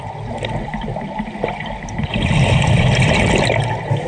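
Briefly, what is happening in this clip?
Scuba diver breathing through a regulator underwater.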